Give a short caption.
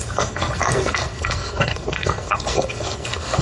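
Pug eating and licking up bites of homemade dog-safe chicken: a run of irregular wet smacks, licks and chewing clicks.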